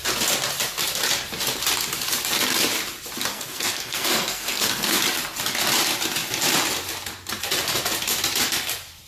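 Crumpled newspaper being unfolded and shaken out by hand, a run of irregular crinkling, rustling crackles with a short lull near the end.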